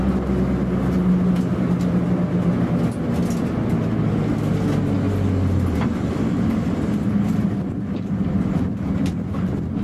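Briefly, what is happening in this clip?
Toyota Starlet EP82 GT Turbo's 1.3-litre turbocharged four-cylinder engine running hard under way on track, heard from inside the cabin.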